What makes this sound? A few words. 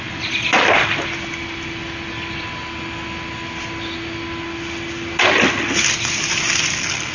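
sword strike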